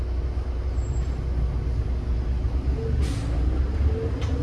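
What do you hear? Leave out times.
Heuliez GX 137 city bus with its Iveco Tector 7 six-cylinder diesel holding a steady note.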